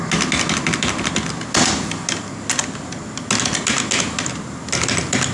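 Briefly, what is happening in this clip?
Typing on a computer keyboard: irregular runs of key clicks with a few single, harder presses.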